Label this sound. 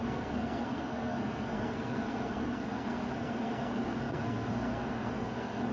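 mechanical hum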